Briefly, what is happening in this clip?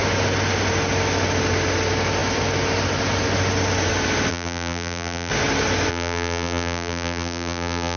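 Massey Ferguson 385 tractor's four-cylinder diesel engine running steadily under load, driving a wheat thresher through its PTO shaft. The thresher's drum and fans add a steady whine over the engine's low drone.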